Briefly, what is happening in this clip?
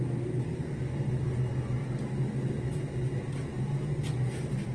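A steady low hum.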